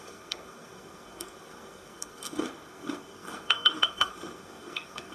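Plastic spoon clinking and scraping against a glass bowl of queso: a few soft taps, then a quick run of about five light, ringing clinks about three and a half seconds in, with fainter taps after.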